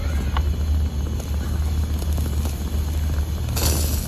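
Propane fire pit's gas flames burning steadily: a low rumble with an even hiss.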